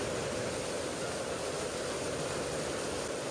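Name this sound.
flood river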